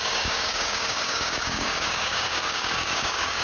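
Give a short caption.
Corded electric drill running steadily as it bores a hole into a plastered masonry wall.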